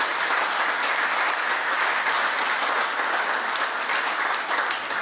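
A small group of people applauding, steady hand clapping.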